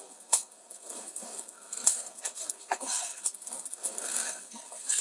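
Irregular crackling and snapping of a small fire of dry leaves and twigs, mixed with rustling of undergrowth.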